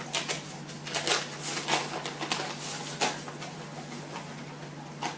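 Paper flour bag crinkling and rustling in irregular sharp snaps as it is opened and handled, over a steady low hum.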